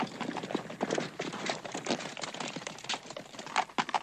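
Hoofbeats of several ridden horses running over dry ground: a quick, irregular run of hoof strikes.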